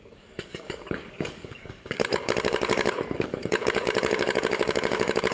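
Proto Reflex Rail paintball marker firing: a few single shots, then a rapid string at about twelve shots a second, broken twice briefly, for the last three and a half seconds.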